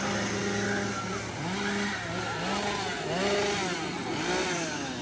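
More than one chainsaw engine revving, overlapping: the pitch rises in repeated surges, holds briefly, and drops again, several times over.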